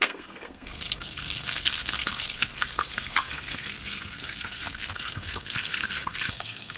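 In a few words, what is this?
pouring water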